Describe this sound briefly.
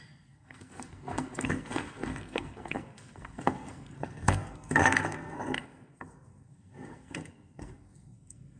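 Metal parts of a meat grinder being taken apart by hand.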